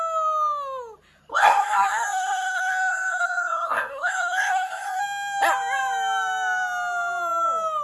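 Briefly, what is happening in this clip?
Shih Tzu howling.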